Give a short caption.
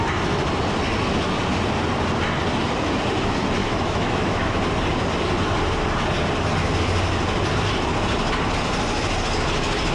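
Big Thunder Mountain Railroad mine-train roller coaster running on its track, heard from on board: a loud, steady rumble and clatter of the train.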